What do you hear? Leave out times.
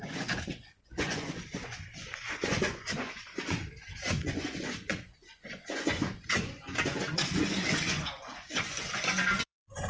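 Irregular scraping and clattering of sand and gravel being prised loose from a quarry cliff face with long poles and falling down it.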